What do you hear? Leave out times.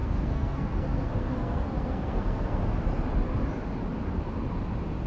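Steady outdoor street ambience: an even wash of noise with a low rumble, like road traffic, and no distinct events.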